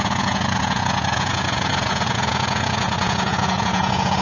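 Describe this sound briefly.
Land Rover Defender's engine held at steady high revs as it strains to tow a heavy truck on snow.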